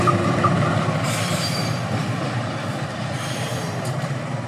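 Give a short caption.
KAI CC 201 diesel-electric locomotive running light past at close range.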